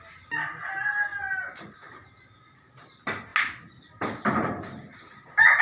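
Rooster crowing twice: a fainter crow just under half a second in and a louder one near the end, each lasting over a second. A few sharp clicks of pool balls come in between.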